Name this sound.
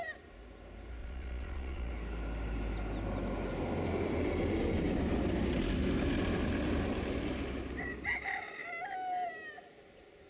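rooster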